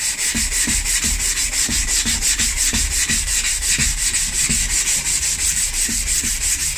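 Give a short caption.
600-grit wet-and-dry sandpaper rubbed back and forth by hand over a steel axe head: a steady, scratchy, high-pitched rasping hiss that stops briefly a few times.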